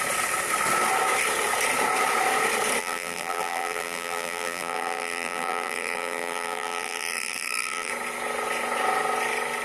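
Sherline mini milling machine running, its end mill cutting a slot into a thin aluminum cooling fin held in a PLA fixture and fed by hand. A steady motor whine sits under a scratchy cutting sound that swells and eases, changing character about halfway through.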